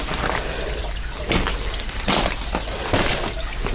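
Water dripping and trickling down a rock face into a shallow pool, with a few separate, louder drops.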